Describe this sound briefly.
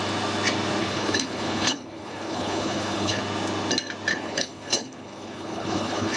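Steady machine-shop hum with scattered sharp metal clinks and knocks as steel tools and a threaded fitting are handled at a lathe.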